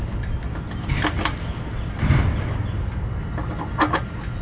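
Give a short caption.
Metal clicking and clinking from a socket on an extension and a bolt against the steel jacking rail and the car's underbody. It starts with a quick cluster of ringing clicks.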